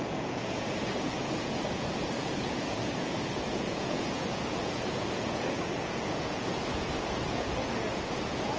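Steady rushing of white water cascading over rocks in a creek.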